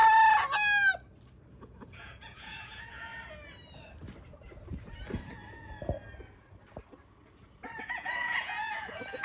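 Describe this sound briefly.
Roundhead gamecocks crowing, four loud crows spread across the stretch with quieter calls and clucks from other roosters between them.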